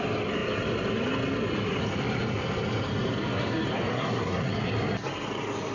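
Steady low rumble of restaurant background noise with faint voices under it, dropping slightly about five seconds in.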